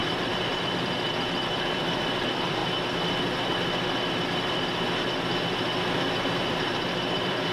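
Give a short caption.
Metal lathe running, a carbide tool turning down a grade 8 steel bolt under flood coolant: a steady machine drone with a constant high whine.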